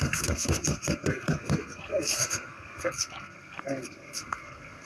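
Rapid punches landing on a handheld strike pad, about five even blows a second, that stop about one and a half seconds in.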